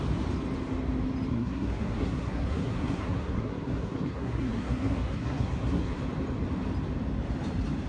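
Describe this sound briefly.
A CSX freight train of autorack cars rolling past: steady rumble and clatter of wheels on the rails, with a steady low hum and occasional sharp clicks.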